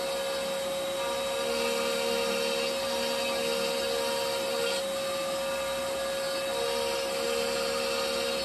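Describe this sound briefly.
CNC router spindle running with a steady high whine as its bit mills the maze channels into a wood sheet.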